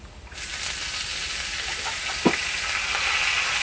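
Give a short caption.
Red amaranth leaves (lal shak) sizzling steadily as they fry in oil in a karahi.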